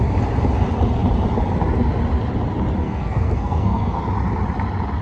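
Road vehicles driving by: a steady engine and tyre rumble that slowly fades toward the end as they pull away.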